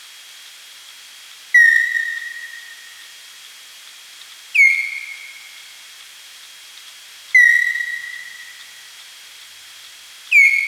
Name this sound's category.
Soundscapes > Nature